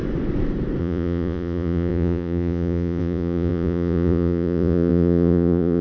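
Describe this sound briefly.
Harley-Davidson V-twin motorcycle coming up from behind, its engine note growing steadily louder and edging up in pitch, over the wind rumble and engine of the scooter being ridden.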